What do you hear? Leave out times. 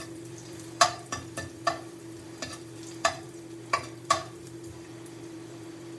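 Garlic frying in oil in a nonstick pan while a metal spoon stirs, tapping and scraping against the pan.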